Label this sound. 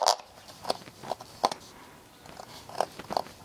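gourd carving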